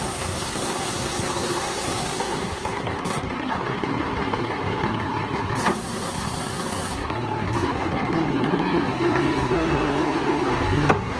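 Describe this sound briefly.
Scania 124G's straight-six diesel running while its hooklift hydraulics swing the hook arm out. The steady running tone shifts pitch several times.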